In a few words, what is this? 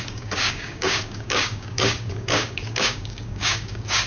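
spray bottle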